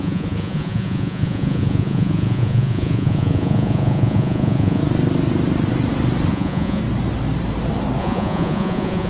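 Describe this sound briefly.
Steady outdoor background noise.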